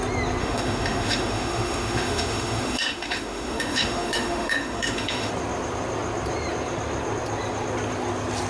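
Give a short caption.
A metal fork scraping and clinking against a ceramic plate and a nonstick frying pan as mashed aubergine is pushed off into the pan.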